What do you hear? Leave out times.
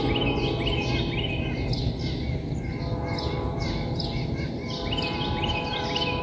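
Distant Nathan P5 five-chime air horn on a GE ES44DC locomotive sounding two long blasts.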